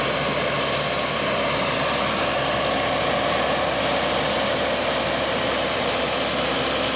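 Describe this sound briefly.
Case IH 430 Steiger four-wheel-drive tractor's diesel engine running steadily as it works a field.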